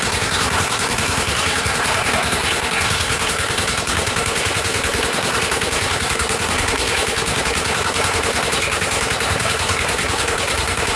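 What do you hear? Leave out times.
Engine of the well-drilling pump running steadily, forcing clean water down the well casing.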